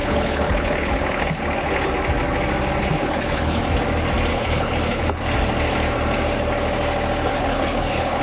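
A John Deere subcompact tractor's diesel engine running steadily at low speed as the tractor pulls away.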